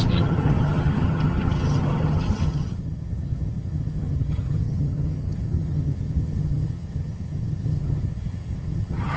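Mercedes-Benz C-Class test car driving, heard from inside the cabin as a dense engine and road rumble. About two and a half seconds in it gives way to a quieter, steady low rumble of the car running along a dirt road.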